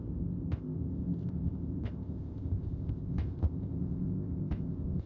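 Car road noise heard from inside the cabin while driving: a loud, steady low rumble of engine and tyres that cuts off abruptly near the end. Faint sharp ticks come about every second and a quarter.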